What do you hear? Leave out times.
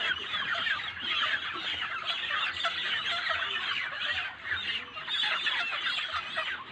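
A flock of white broiler chickens calling all at once, a dense, continuous din of many short overlapping clucks and squawks, from birds being caught and carried upside down by the legs for weighing at harvest.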